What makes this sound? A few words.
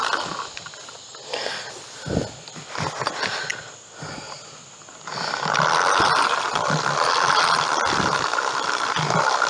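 rustling vegetation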